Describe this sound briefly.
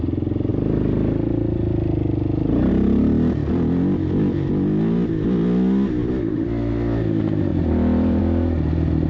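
Kawasaki KFX400 quad's single-cylinder four-stroke engine running hard under the rider.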